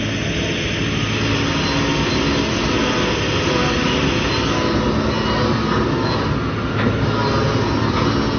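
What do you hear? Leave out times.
Steady machinery noise.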